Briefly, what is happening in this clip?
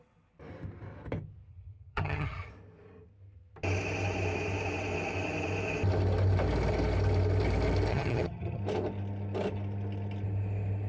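Small drill press running and drilling holes into a metal workpiece clamped in a machine vise: a steady motor hum with cutting noise, in several stretches. It is preceded by light clicks and knocks of the part being handled and set in the vise.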